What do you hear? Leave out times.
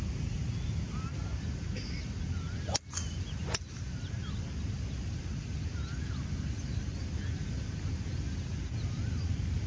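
Outdoor ambience on a golf driving range.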